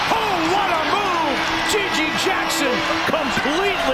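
Basketball game broadcast audio playing at low volume: arena crowd noise with commentators talking and short squeaky glides from the court throughout.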